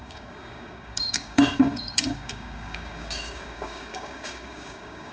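A short flurry of sharp clicks and knocks, the loudest a single sharp knock, about one and a half seconds in.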